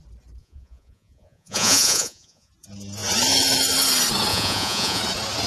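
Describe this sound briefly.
Electric drill running in a short burst.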